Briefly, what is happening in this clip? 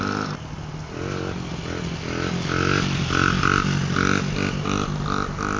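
Honda CRF50 pit bike's small four-stroke single-cylinder engine being ridden hard, its revs rising and falling over and over as the throttle is blipped.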